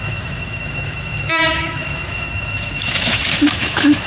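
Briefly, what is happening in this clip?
Rustling and handling noises as a shoulder bag is rummaged through and macaques are hand-fed.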